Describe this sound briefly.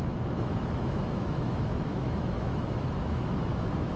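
Steady cabin noise inside an Embraer ERJ-145 regional jet: a low, even roar of the rear-mounted Rolls-Royce AE 3007 turbofans and airflow, with a faint steady whine.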